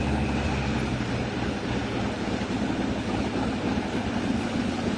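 Donzi X-18 sport boat's engine running under way, a steady drone that turns rougher and noisier about half a second in, mixed with the rush of the hull through the water.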